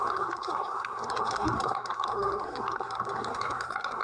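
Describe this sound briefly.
Underwater sound picked up by a submerged camera.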